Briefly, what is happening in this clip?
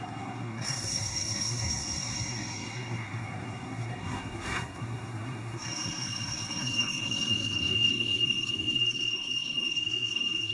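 CNC lathe machining titanium bar stock under flood coolant: a steady machine hum.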